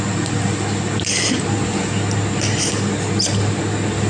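Soft scuffing and scratching as a kitten grapples and bites at a bare foot, its claws and fur rubbing on the skin: a handful of short scratchy scuffs, the clearest about a second in and again near the end, over a low steady hum.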